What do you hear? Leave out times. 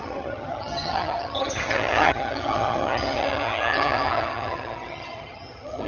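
Game sounds in a basketball gym: a basketball bouncing on the hardwood court, with players' and spectators' voices shouting.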